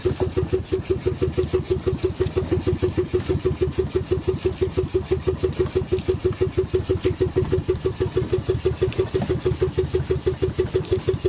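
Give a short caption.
Small outrigger-boat engine running at low throttle with an even, rapid pulse.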